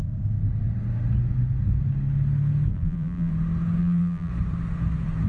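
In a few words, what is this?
car engine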